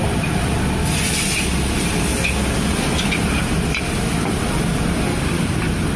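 Wok cooking over a gas burner: a steady low rush from the burner under the hiss of liquid sizzling in the hot wok, with a louder burst of sizzle about a second in. The metal spatula scrapes and clinks against the steel wok a few times.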